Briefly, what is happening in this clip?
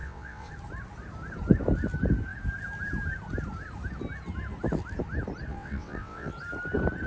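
Emergency vehicle sirens responding to a structure fire.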